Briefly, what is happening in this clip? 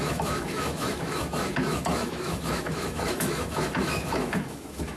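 Hand-operated bat rolling machine pressing a Ghost Double Barrel fastpitch softball bat between its rollers to break in the barrel: a continuous rasping rub with many small clicks as the bat is worked through.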